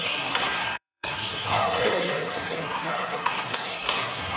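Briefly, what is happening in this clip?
Badminton rackets striking shuttlecocks in quick clicks, with shoes squeaking on the court floor and players' voices, all echoing in a large hall.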